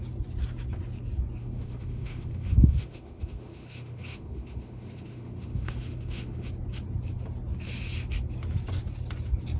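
Braided cord rubbing and sliding through the turns of a monkey's fist knot as the slack is pulled out by hand, faint scratchy rustling with one soft bump a little under three seconds in.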